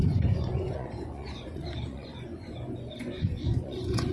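Small birds chirping faintly and rapidly in the background, while a cat chews on a leg bone: a few dull knocks at the start and a sharp crack about four seconds in.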